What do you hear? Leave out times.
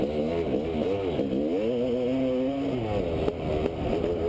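2001 Honda CR500's single-cylinder two-stroke engine being ridden hard, its pitch rising and falling with the throttle and gear changes.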